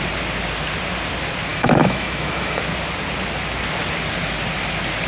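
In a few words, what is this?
knife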